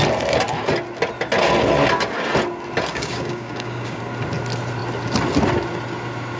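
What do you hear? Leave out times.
K-10 log splitter's motor humming steadily while a log is split on its wedge, with loud cracks and clatters of wood splitting apart.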